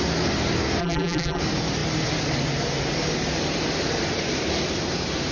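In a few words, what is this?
engine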